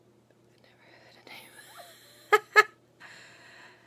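A woman's breathy whispering and exhaling close to the microphone after a quiet first second, with two short, sharp vocal sounds in quick succession a little past the middle.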